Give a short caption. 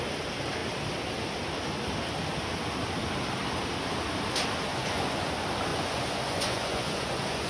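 Steady rush of the Kamieńczyk mountain stream and waterfall in a narrow rock gorge, with a few sharp ticks now and then.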